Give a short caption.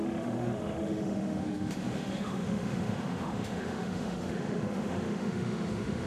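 Drift cars' engines revving hard, their pitch sweeping up and down as they slide past, with tyres squealing and skidding.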